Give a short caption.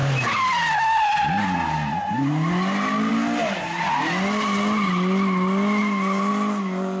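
Rally car engines revving hard and climbing through the gears as the cars are driven fast on a tarmac road, with tyre squeal.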